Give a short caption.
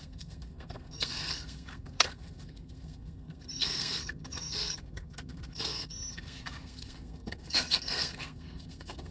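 Cordless drill/driver running in short bursts of high motor whine as it snugs screws into a refrigerator's cardboard rear access cover.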